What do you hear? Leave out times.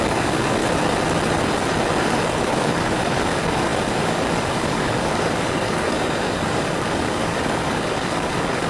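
Steady rain falling: a continuous, even hiss with no single drops or breaks standing out.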